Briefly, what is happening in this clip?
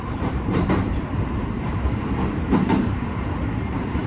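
Running noise of a JR Joban Line electric train heard from inside the car: a steady low rumble at speed.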